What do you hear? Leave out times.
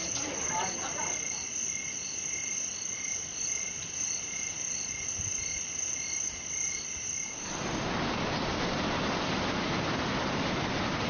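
Night crickets chirping in a steady, pulsing high drone.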